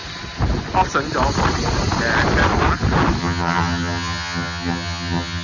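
People talking, with a low rumble in the background.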